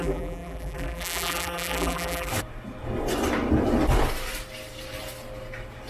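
Rummaging in a refrigerator's bottom freezer drawer: frozen, plastic-wrapped packages rustle and knock, then the drawer is pushed shut with a hard thump about four seconds in.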